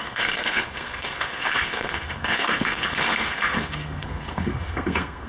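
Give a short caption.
Plastic bag of frozen gyoza crinkling in irregular bursts as it is handled, with a few light knocks in between.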